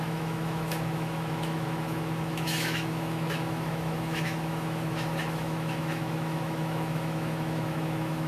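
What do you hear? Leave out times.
A steady low electrical hum, with scattered soft crackles and pops from pork chops and onions cooking in a cast-iron skillet.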